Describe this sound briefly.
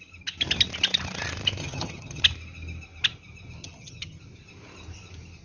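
Java sparrows giving short chirps throughout.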